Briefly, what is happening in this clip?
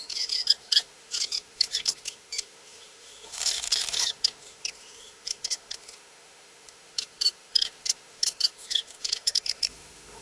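Fast-forwarded audio: rapid high-pitched squeaky chirps in quick clusters over a faint steady tone.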